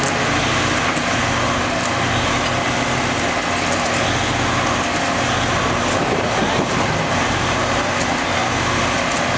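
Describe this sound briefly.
Flash-butt rail welding truck running steadily beside the track, a constant low engine hum.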